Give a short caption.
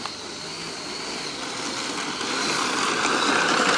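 Multiplex Cargo RC model plane's motor and propeller running as it taxis across grass toward the microphone, growing steadily louder.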